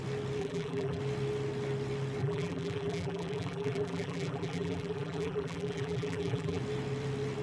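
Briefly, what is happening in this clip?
Tacx Neo smart trainer running under steady pedalling: a steady whine over a low hum.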